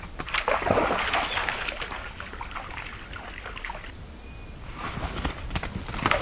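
Animal footsteps crunching and scuffing on creek gravel in two irregular stretches, picked up by a trail camera's hissy microphone. A steady high hiss comes in about halfway.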